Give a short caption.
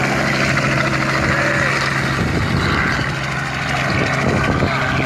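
Light helicopter's engine and rotor running steadily with a fast, even blade chop as it lifts off and flies away.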